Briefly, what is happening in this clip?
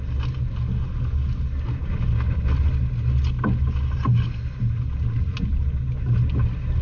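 Boat engine running steadily with a low hum.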